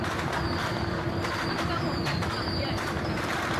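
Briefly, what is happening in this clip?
Ferry engine running with a steady low drone and a constant humming tone. Voices murmur in the background, and short high falling chirps recur over the top.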